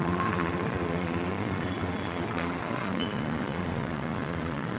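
Busy street traffic: a steady mix of motorbike and vehicle engines passing on a town road.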